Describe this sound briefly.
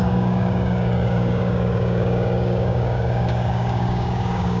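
A motor vehicle's engine running steadily as a loud low drone, with small shifts in pitch as its speed changes a little.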